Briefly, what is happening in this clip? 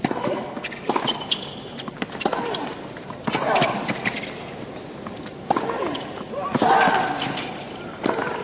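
Tennis rally on a hard court.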